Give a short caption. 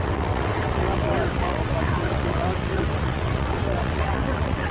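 Motor vehicle engines running with indistinct voices.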